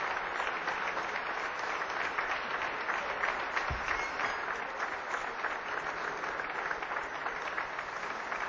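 Sustained applause from many people clapping, dense and steady. A brief low thump about three and a half seconds in.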